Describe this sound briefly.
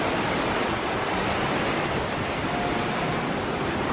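Ocean surf washing onto a sandy beach: a loud, steady rush of breaking waves.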